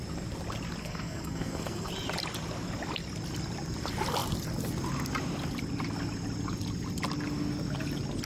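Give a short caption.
Kayak paddling: the double-bladed paddle dipping and dripping water.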